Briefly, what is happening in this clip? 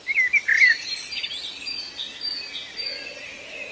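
Wild songbirds singing: two bursts of fast, high trills.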